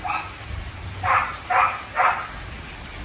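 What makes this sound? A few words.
dog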